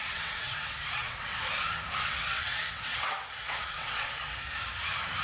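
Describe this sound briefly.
Kyosho Mini-Z electric RC race cars running on a carpet track: the small electric motors whine high, rising and falling with the throttle, over a steady hiss.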